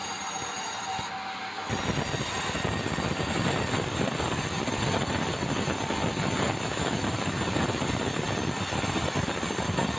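Band saw headrig at a sawmill, cutting a red meranti log. The blade runs free at first with a steady whine. Then, for about eight seconds, it cuts lengthwise through the log with a loud, rough cutting noise, and near the end it runs free again.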